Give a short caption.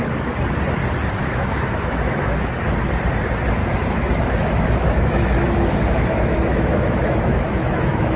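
Steady rumble of a distant jet airliner's engines as it moves on the ground, mixed with wind buffeting the microphone.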